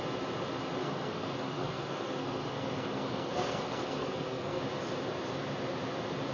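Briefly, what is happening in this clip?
Steady mechanical hum with air noise, as from equipment ventilation, running evenly throughout.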